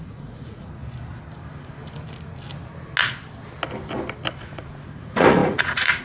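Sharp metallic clicks and clinks of a brass-threaded bolt being handled at a metal terminal clamp. One loud click comes about halfway through, a few lighter ones follow, and a quick cluster of clicks comes near the end, over a low steady hum.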